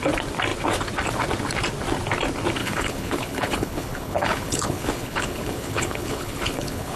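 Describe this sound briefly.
Close-miked eating of gimbap and janchi guksu noodles in broth: steady wet chewing and mouth clicks.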